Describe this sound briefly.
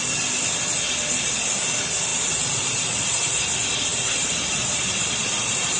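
CNC router's spindle-mounted saw blade cutting grooves in an aluminium sheet: a continuous high-pitched hiss and whine of the blade in the metal.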